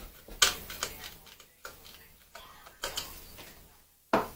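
Small screwdriver working at the screws of a plastic wall-mounted heating receiver unit: faint scratchy clicks and scrapes, with a sharper click about half a second in and a louder one near the end.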